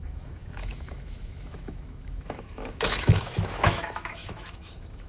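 A few heavy thuds with cracking crunches about three to four seconds in, over a low rumble.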